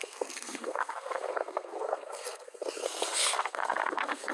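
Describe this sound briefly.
Choppy water lapping and sloshing against the side of a small aluminum fishing boat, with scattered light clicks and knocks.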